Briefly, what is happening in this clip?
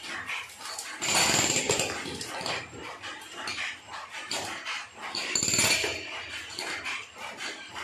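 16 kg demolition breaker hammering into a concrete ceiling slab.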